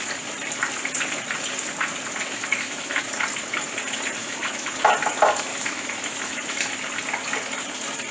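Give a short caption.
Battered porgy deep-frying in oil heated to about 300–350 °F in a skillet.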